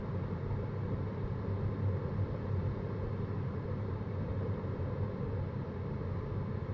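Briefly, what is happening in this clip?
Steady rushing airflow noise in the cockpit of an LS4 sailplane gliding without an engine on its landing approach.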